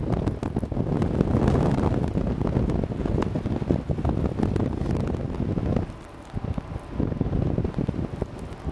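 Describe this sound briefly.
Wind buffeting the microphone.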